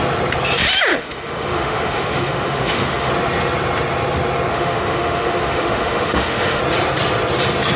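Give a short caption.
Hand work on an electric scooter: short runs of a cordless drill-driver and clatter of handled parts and screws.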